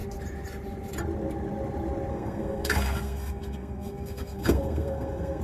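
Baldor direct-drive blower wheel turned by hand, its worn motor bearings scraping and rubbing, with a few knocks, the loudest about two and a half seconds in. A steady hum of running equipment sounds underneath.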